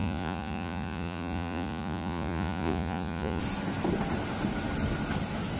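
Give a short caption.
Toy remote-control excavator's electric motors and plastic gears running steadily, a rattling whine whose pitch shifts as the bucket digs into soil.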